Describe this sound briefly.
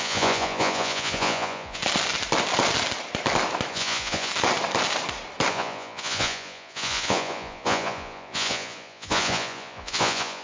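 Dreamcatcher consumer firework compound cake (Verbund) firing.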